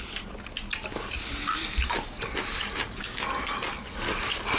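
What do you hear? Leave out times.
A person slurping hot noodles from a bowl.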